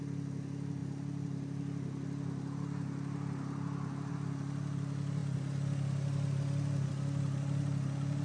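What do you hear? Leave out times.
Toyota 1JZ-GTE 2.5-litre twin-turbo straight-six idling steadily.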